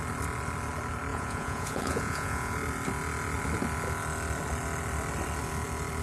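A steady low mechanical hum, like an engine running at an even speed, with a brief knock about one and a half seconds in.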